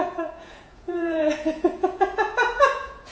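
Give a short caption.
A man laughing in a series of about six separate bouts with short pauses between, some brief chuckles and some longer laughs.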